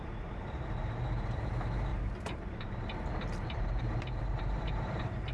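Semi truck's diesel engine running low and steady, heard from inside the cab as the truck pulls slowly away. From about halfway through, a regular clicking comes in at about three clicks a second.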